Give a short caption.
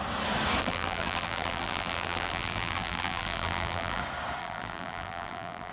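Hitachi Class 800 Azuma express train passing through at speed.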